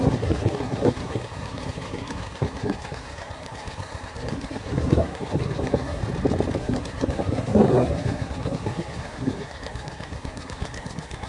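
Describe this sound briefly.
1942 John Deere Model A tractor's two-cylinder engine running steadily under load as it pulls a disc harrow through the field, its firing pulses coming in a rapid, even beat.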